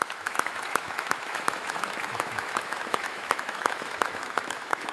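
Applause from many people clapping together, starting abruptly and holding steady.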